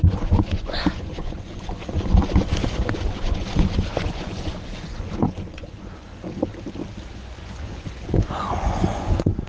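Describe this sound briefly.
Rain falling steadily on pond water, with scattered sharp knocks and clicks from a baitcasting rod and reel being handled close by, and water splashing as a small fish is lifted out.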